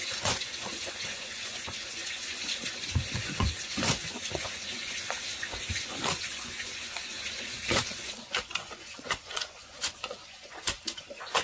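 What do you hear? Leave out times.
Steel shovel digging in dry, stony soil.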